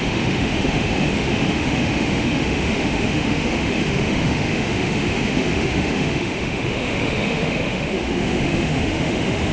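Mountain river rushing over boulders in whitewater rapids: a steady, loud rush of water.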